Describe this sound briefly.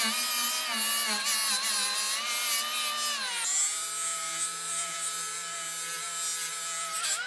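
Cordless die grinder with a small sanding drum running at high speed on micarta handle scales, its whine dipping and wavering in pitch as it bears on the work, in several runs that stop suddenly.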